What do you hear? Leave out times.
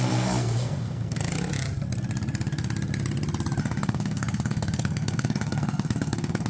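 Junior dragster engines running.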